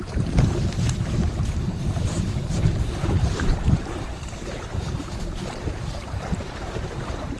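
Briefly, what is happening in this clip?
Wind buffeting the microphone as a low rumble, with small waves lapping on a rocky bank.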